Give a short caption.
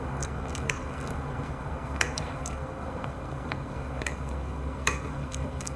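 Close-miked chewing and biting of a person eating loaded carne asada fries, with scattered sharp clicks from the mouth and fork.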